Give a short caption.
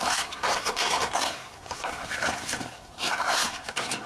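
Sandpaper rubbed by hand in quick back-and-forth strokes over a Porsche 996 brake caliper, a steady scratchy rasp broken by a few short pauses, taking the old peeling lacquer and paint off before the caliper is painted.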